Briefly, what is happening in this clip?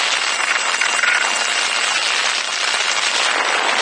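Steady rushing wind and propeller noise on the onboard camera microphone of a Ranger 2000 FPV model plane in flight, with a faint steady high-pitched motor whine.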